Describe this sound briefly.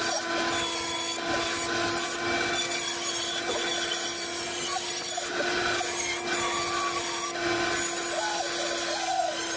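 Bandsaw running and cutting a wooden board along a curved template line, a steady motor hum under the continuous noise of the blade in the wood.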